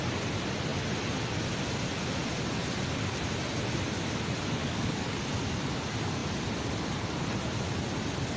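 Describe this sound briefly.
Steady rushing of white water pouring down a waterfall over rock slabs into the pool below, an even, unbroken noise.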